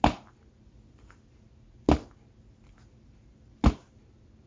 Sound effects > Objects / House appliances
SPRTField-Samsung Galaxy Smartphone, MCU Baseball, Catch with Mitt Nicholas Judy TDC
A baseball being catched with a mitt.
ball, baseball, catch, foley, mitt, Phone-recording